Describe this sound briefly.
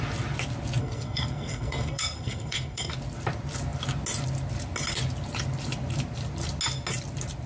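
Metal spoon stirring minced shrimp mixture in a ceramic bowl, with irregular clinks of the spoon against the bowl.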